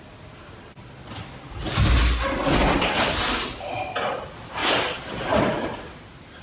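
Karate kata performed barefoot on a wooden dojo floor: a thud of a foot on the boards about one and a half seconds in, then a series of short sharp swishes from the cotton gi snapping with each strike, about five in all.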